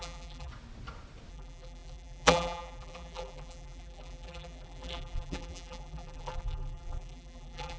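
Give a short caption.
Plastic retaining tabs of a Chevrolet Silverado grille bowtie emblem clicking and snapping as they are pried and popped loose, with light handling rattles between. Five sharp snaps.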